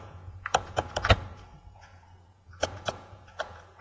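Light clicks and taps of a stylus on a pen tablet during handwriting, about nine in all: a cluster in the first second and a half, then a few more near the end, with near silence between.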